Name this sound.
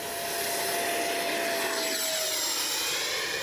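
electric ducted fan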